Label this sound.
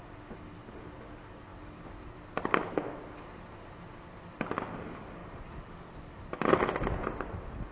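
fireworks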